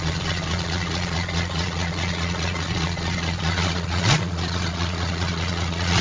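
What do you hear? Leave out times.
Ford 302 small-block V8 running on an engine run stand with no exhaust fitted. It holds a steady idle, broken by several brief throttle blips that push the revs up and let them fall back.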